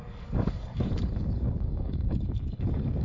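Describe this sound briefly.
Wind buffeting the microphone in a steady low rumble, with a few sharp knocks from the push pole as the skiff is poled along.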